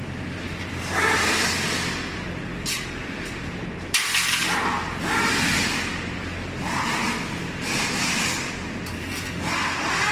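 Wire-mesh shelf panel rattling and scraping against a steel rack frame as it is fitted, in repeated noisy bursts with a few sharp clicks and brief ringing tones, over a steady low hum.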